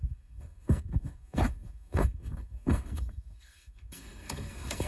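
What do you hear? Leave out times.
A duvet and its cover being handled up close: a string of muffled thumps.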